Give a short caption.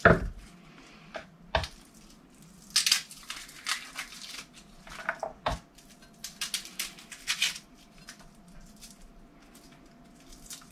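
Garlic cloves being peeled by hand: papery skins crackling and tearing in short rustles, with a few sharp taps.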